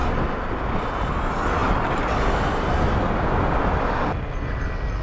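Wind rushing over the microphone of a camera on a moving electric dirt bike, mixed with tyre and passing-traffic noise. The rush drops off sharply about four seconds in as the bike slows.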